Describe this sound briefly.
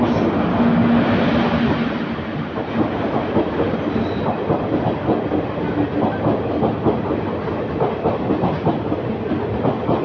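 Passenger train hauled by an electric locomotive running through a station at speed.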